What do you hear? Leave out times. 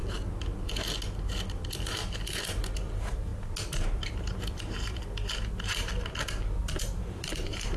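Small screws being undone with a hex key from the metal shell of an HPA airsoft engine: faint, irregular little clicks and scrapes of metal on metal.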